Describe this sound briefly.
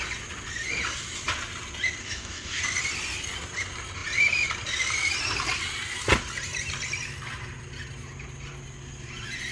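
Tamiya Grasshopper RC buggy's Mabuchi RS380 electric motor and gearbox whining, the pitch rising and falling again and again as it speeds up and slows down around the dirt track, with scattered sharp knocks.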